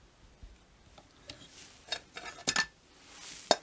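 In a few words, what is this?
metal parts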